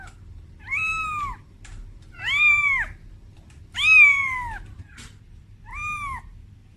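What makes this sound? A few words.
kitten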